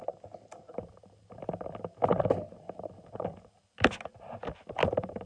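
Handling noise from the recording camera or phone being picked up and repositioned: irregular rubbing and rustling on the microphone, with two sharp knocks in the second half, louder than the speech around it.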